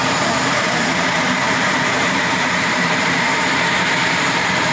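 A Eurofighter Typhoon's twin EJ200 turbofans run steadily while the jet taxis, heard from inside the cockpit as an even rush of noise with a faint steady whine.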